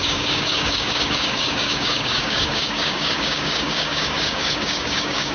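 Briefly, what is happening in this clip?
Dog-grooming machine running steadily through a corrugated hose, with a steady hum, as its nozzle is worked through an Alaskan malamute's thick coat with a rubbing sound.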